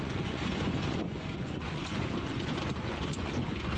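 Vehicle cabin noise: an engine running and tyres rumbling over a rough dirt lane, loud and steady, heard from inside the cab.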